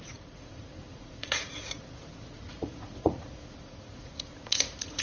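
Kitchen knife cutting through a raw chicken's wing joint and skin on a cutting board: a few short scrapes and clicks, with two soft knocks about three seconds in.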